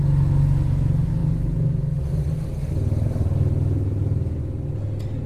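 A loud, continuous low motor rumble that swells and eases over several seconds, like an engine running nearby.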